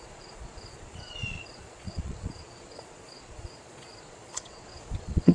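A cricket chirping faintly and steadily, about four to five pulses a second, with soft low rumbles now and then.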